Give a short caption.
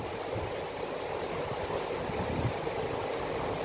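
Heavy rain pouring steadily, a dense even hiss of rain falling on leaves and the street.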